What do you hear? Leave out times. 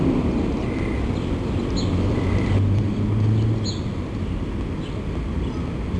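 Street traffic.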